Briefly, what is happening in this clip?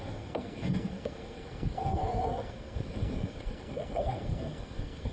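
Water splashing and sloshing around a landing net at the side of a fishing boat.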